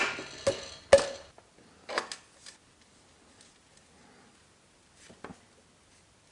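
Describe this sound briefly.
Hand tools and bicycle parts being handled: scattered metallic clicks, clinks and short scrapes of hex keys and components, in irregular bursts with quiet gaps between them.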